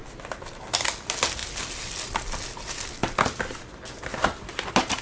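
Plastic shrink wrap crinkling and tearing as a trading-card box is unwrapped and opened, with soft scattered rustles and a few light clicks from handling the cardboard box.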